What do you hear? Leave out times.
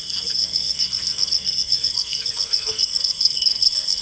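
Steady chorus of night insects: a high, rapidly pulsing trill.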